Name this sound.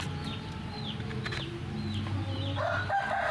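rooster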